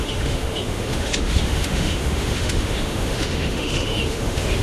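Outdoor nature ambience: a steady low rumbling noise, with short high bird chirps and faint clicks scattered through it and one slightly longer chirp a little past the middle.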